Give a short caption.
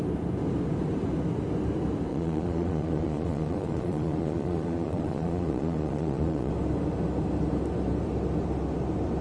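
Jet airliner cabin noise at cruise: a steady, even rushing drone of engines and airflow, heaviest in the low range.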